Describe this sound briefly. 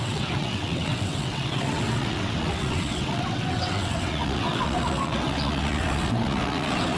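Outdoor background of birds calling, with scattered short chirps over a steady hiss.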